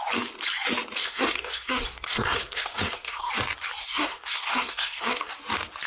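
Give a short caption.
Close-miked chewing of a frozen gummy mermaid-tail sweet.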